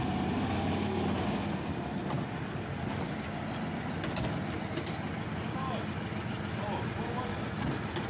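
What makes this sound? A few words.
car engine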